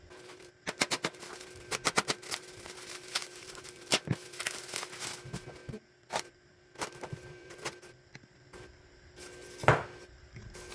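Unboxing handling noises: black plastic bubble wrap crinkling in a quick run of crackles as a ceramic plate is pulled from it. Then a small cardboard box is handled and opened, with scattered knocks and scrapes; the loudest is a single sharp knock about nine and a half seconds in.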